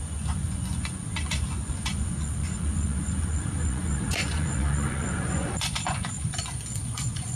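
A few sharp clicks, with one louder pop about halfway through, as the strapped box hive is worked loose from the tree branch. Underneath runs a steady high chirring of night insects and a low steady hum.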